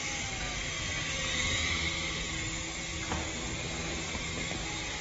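Small toy RC helicopter with stacked twin rotors flying: its little electric motors give a steady high whine and the rotors whir. It swells louder about one and a half seconds in, then settles.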